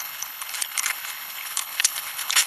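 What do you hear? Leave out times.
Small irregular metallic clicks and taps of tweezers and a soldering iron tip against wire leads and solder lugs in an aluminium amplifier chassis, while leads are desoldered from old capacitors. The clicks come over a faint steady hiss.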